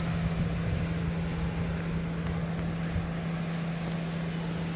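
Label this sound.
chirps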